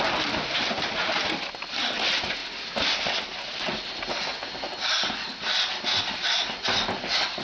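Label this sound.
animal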